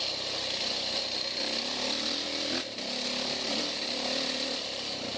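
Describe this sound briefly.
KTM XC-W dirt bike engine running under load, heard from on the bike. The revs rise and fall repeatedly as the rider throttles and shifts along the trail.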